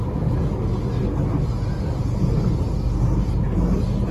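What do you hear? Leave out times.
C751B MRT train running at speed, heard from inside the car by the doors: a steady low rumble of the running train, with a faint steady whine above it.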